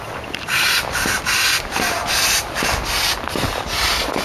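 Footsteps crunching on dry, gritty forest ground, a step about every half second, with a few sharp knocks in between.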